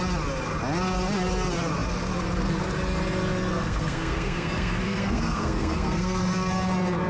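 Tuned Puch Maxi racing moped's small two-stroke engine revving up and easing off over and over under throttle. Its pitch climbs, holds and drops every second or two.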